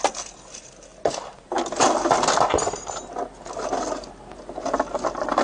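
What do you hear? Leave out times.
A belt of linked .50-calibre machine-gun cartridges clinking and rattling as it is handled and brought up to the gun.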